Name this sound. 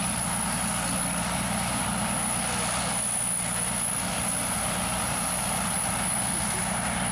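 combine harvester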